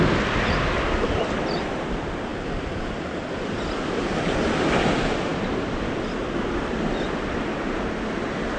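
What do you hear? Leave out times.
Small Gulf of Mexico surf breaking and washing up onto a sandy beach.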